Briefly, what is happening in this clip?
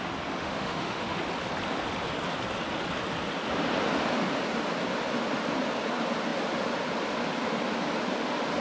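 Rushing water of a small waterfall cascading over rocks into a brook.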